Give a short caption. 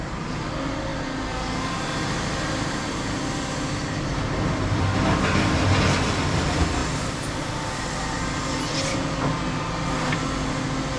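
Cat 335 excavator's diesel engine running steadily under hydraulic load while it backfills with gravel.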